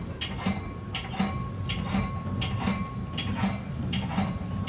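Steel wheels of a Metra commuter cab car, heard from inside the car, clicking over rail joints and switches at low speed: sharp clicks in pairs, about two or three a second, over a steady low rumble. A faint steady high hum runs underneath.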